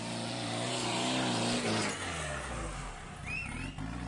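Off-road 4x4 jeep's engine working hard under load as it climbs a dirt trail: held at high revs, then dropping lower about two seconds in and rising and falling.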